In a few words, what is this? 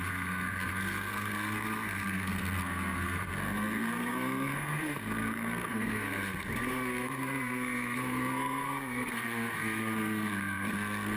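motorcycle engine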